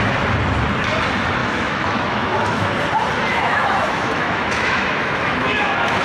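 Ice hockey rink ambience: indistinct chatter of spectators in the stands over the hiss of skates on the ice, with a few sharp knocks of sticks and puck, the loudest a little after three seconds in.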